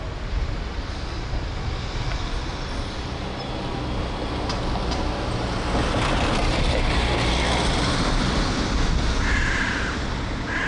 Ascolto il tuo cuore, città. I listen to your heart, city. Several chapters **SCROLL DOWN FOR ALL RECORDINGS ** - Morning (far) walk AR-II with break in the time of COVID19 Soundwalk
"Morning (far) walk AR-II with break in the time of COVID19" Soundwalk
Chapter CXVIII of Ascolto il tuo cuore, città. I listen to your heart, city
Friday, August 14th, 2020. Walk to a (former borderline far) destination; five months and four days after the first soundwalk (March 10th) during the night of closure by the law of all the public places due to the epidemic of COVID19.
Round trip where the two audio files are joined in a single file separated by a silence of 7 seconds.
first path: beginning at 10:51 a.m. end at 11:16 a.m., duration 25’02”
second path: beginning at 03:27 p.m. end al 03:54 p.m., duration 27’29”
Total duration of recording 00:52:38
As binaural recording is suggested headphones listening.
Both paths are associated with synchronized GPS track recorded in the (kmz, kml, gpx) files downloadable here:
first path:
second path:
Go to Chapter LX, Wednesday, April 29th 2020 and Chapter CXVIII, Thursday July 16th 2020: same path and similar hours.
Piemonte, Italia